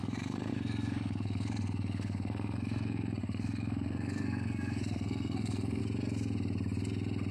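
Small engine of a rang-rang, a homemade motorized cart, running steadily with an even, rapid pulsing as it hauls a load of feed sacks.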